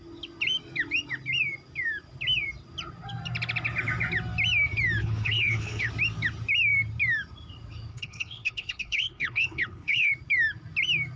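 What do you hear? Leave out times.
Pelanduk semak babbler calling.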